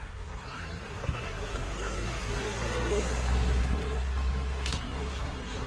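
A motor vehicle passing by: a low engine and road rumble swells to its loudest a little past the middle and then eases off. A single sharp click about five seconds in.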